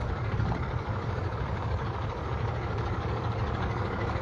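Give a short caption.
1996 International 4900's DT466 inline-six diesel engine idling steadily.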